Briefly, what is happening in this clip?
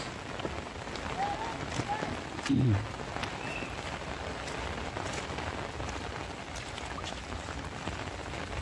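Steady rain falling.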